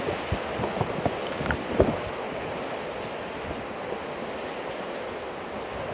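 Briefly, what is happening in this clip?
Whitewater rapids rushing steadily around an inflatable packraft canoe.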